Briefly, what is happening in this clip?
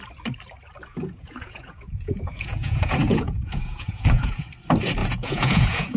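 A large sailfish being hauled aboard a small fishing boat.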